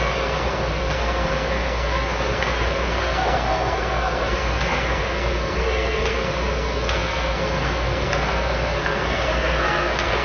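Ice hockey game in an indoor rink: a steady low hum under scattered distant voices of players and spectators, with occasional sharp clacks of sticks and puck on the ice.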